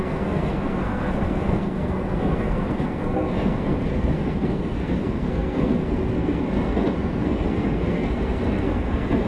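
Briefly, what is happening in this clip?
Abukuma Express 8100 series thyristor phase-controlled AC electric train running steadily: a constant rumble of wheels on rail with faint steady humming tones.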